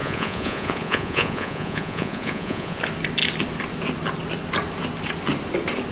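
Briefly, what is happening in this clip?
A person biting into and chewing a large burrito in a flour tortilla, close to the microphone: many small clicks and smacks of the mouth as she chews.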